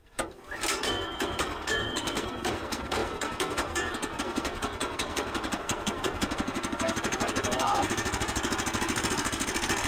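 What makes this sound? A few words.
sawmill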